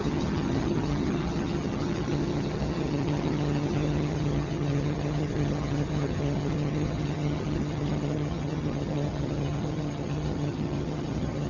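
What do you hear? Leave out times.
LK69 cotton comber running in a spinning mill: a loud, steady mechanical din with a low hum.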